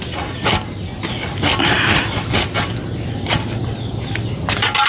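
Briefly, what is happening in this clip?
Wood being worked by hand on a bonsai trunk.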